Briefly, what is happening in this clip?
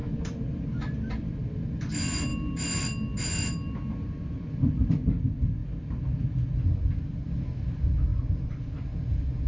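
Diesel multiple unit rumbling as it runs slowly into a station and comes to a stop.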